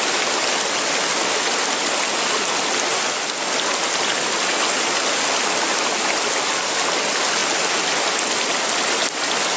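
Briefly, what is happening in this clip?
Mountain stream flowing fast over rocks and shallow riffles: a steady, even rush of water.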